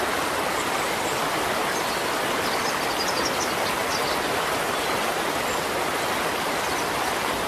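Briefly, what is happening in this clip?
Steady rushing of running water, like a stream, with faint short bird chirps a few times.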